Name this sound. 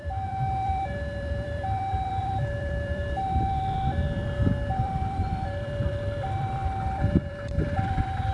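level crossing alarm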